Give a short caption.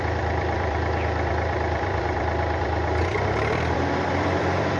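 A farm tractor's diesel engine idling steadily.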